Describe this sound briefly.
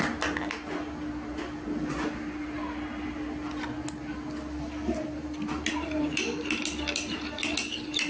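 Metal teaspoon clinking against a small glass bowl while a glaze is stirred.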